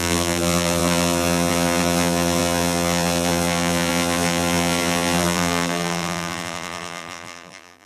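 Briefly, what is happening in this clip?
A few short sounds.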